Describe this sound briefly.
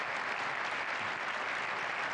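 Keynote audience applauding steadily: dense, even clapping from a large crowd.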